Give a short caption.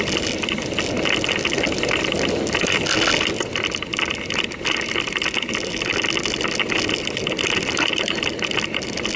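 Mountain bike ridden over a bumpy dirt forest trail, heard through a handlebar-mounted camera: a continuous rattle and rumble of tyres and frame, with sharp knocks from bumps several times.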